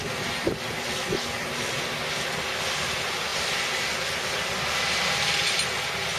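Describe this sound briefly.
Case tractor's diesel engine running steadily under load while pulling a harrow through dry soil.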